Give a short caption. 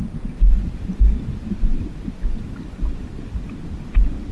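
Muffled underwater sound picked up by a GoPro in its housing.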